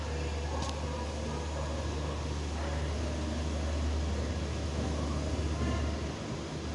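Passenger train coaches rolling slowly along a station platform, heard from the coach doorway: a steady low rumble that dips briefly about six and a half seconds in.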